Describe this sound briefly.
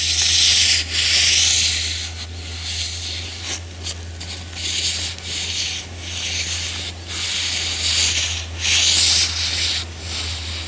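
Paintbrush and hands scrubbing and rubbing paint into a canvas laid on the ground: irregular scratchy strokes that come and go, over a steady low hum.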